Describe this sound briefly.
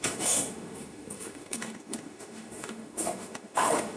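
A metal spoon scraping and clinking against a steel cooking pot while scooping out dry curry, in a few brief strokes with small ticks between.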